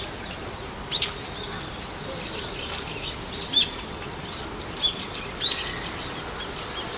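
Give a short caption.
Japanese tits giving short, sharp high calls now and then, over a faint steady outdoor hiss.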